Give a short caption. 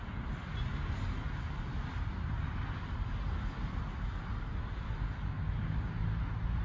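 Twin-engine jet on its takeoff roll and climb-out, a steady rumble of jet engine noise building louder as it comes nearer.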